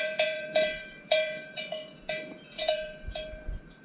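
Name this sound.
cowbell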